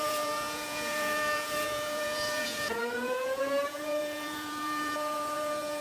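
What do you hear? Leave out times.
Spindle of a 1325 CNC router whining at a steady high pitch while its bit cuts into a wooden door, over the rough noise of the wood being milled.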